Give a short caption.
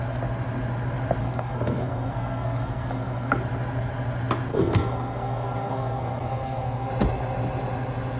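Cooking sounds from a pot of chicken stew on a gas stove: a wooden spoon stirring potatoes and carrots, with a few sharp knocks of the spoon against the pot, over a steady low mechanical hum.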